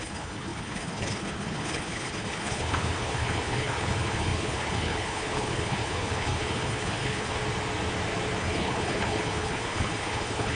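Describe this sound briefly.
Homemade single-coil DC motor running: the enamelled copper wire coil spinning, its bare axle ends rattling and scraping steadily in the bent-wire supports as they make and break contact.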